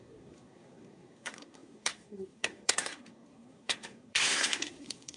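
Jaggery-coated makhana balls put down one by one on a stainless steel plate: a series of light clicks and taps, with a short clatter of several at once about four seconds in.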